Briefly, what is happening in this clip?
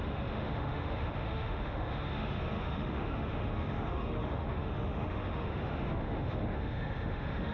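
Steady wind rush buffeting the microphone of a camera carried on a moving motor scooter.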